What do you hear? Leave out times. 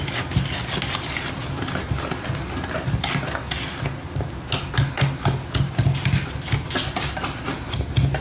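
Wire whisk stirring dry flour and sugar in a stainless steel bowl, with quick, irregular ticks and scrapes as the wires strike the side of the bowl.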